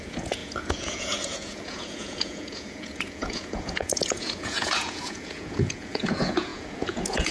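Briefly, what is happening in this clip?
A plastic spoon stirring seasoned chickpeas and chopped vegetables in a plastic bowl: scattered soft clicks, scrapes and wet crackles.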